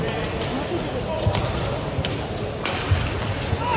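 Badminton arena ambience between rallies: a steady crowd murmur with faint voices, broken by a few sharp taps, two of them clear at about a second and a half and near three seconds in, and some low thuds.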